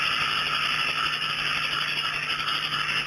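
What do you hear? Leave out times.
Dense chorus of small frogs and crickets calling without pause, making a steady high-pitched din, with a faint low hum underneath.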